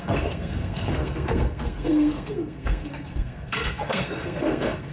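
Spoons and chopsticks tapping and clinking against soup bowls at a dining table: scattered small clicks and knocks, irregular and close together.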